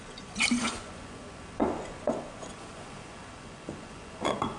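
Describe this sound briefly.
Rubber-stoppered glass conical flask holding concentrated hydrochloric acid and 2-methylpropan-2-ol: a scattering of sharp pops and glassy knocks.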